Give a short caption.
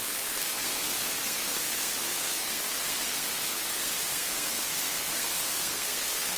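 Steady, loud hiss of static or white noise, even and unchanging, weighted toward the high end.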